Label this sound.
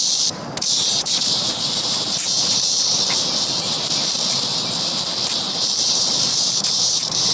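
cicada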